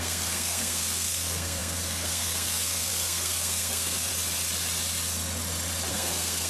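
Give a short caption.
Wieland VacTrailer S4 industrial vacuum unit, driven by its 44 kW diesel engine, running at working speed: a steady low engine hum under a loud rush of air and gravel being drawn through a wide floor nozzle and suction hose.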